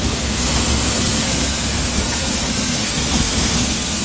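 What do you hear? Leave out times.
Steady machine noise of a puffed corn snack processing line: a continuous rushing hiss with a low hum underneath, even throughout.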